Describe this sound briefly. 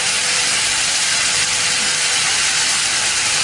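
Ground chili sambal paste sizzling steadily in hot oil in a wok as it is tipped in and starts to fry, with steam coming off.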